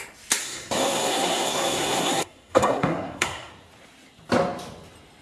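Gas stove being lit: two clicks of the knob and igniter, then the burner running with a steady roar for about a second and a half until it cuts off suddenly. Then three separate knocks with short ringing tails, a wooden chopping board on a stainless-steel counter.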